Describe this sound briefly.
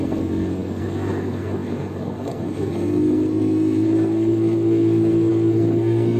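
Motorcycle engine accelerating.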